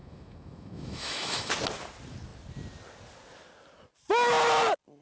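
Golf swing with an eight iron off a tee: a short swelling whoosh ending in one sharp click as the clubface strikes the ball. A couple of seconds later a man gives one short, held, steady-pitched vocal sound.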